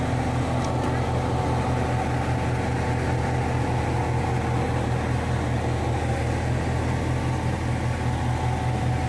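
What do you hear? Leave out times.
Mobile crane's diesel engine running steadily, a low drone with faint steady tones above it.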